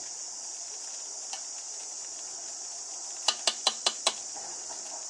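Steady high chirring of an insect chorus. About three seconds in, a utensil clacks five times in quick succession against a metal pot of rice.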